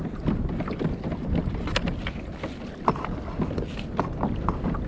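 Wind buffeting the microphone while small waves lap against a plastic kayak hull, with scattered light clicks and knocks throughout.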